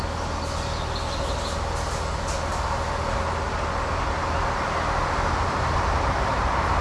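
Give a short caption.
Heavy diesel engine running steadily at low revs.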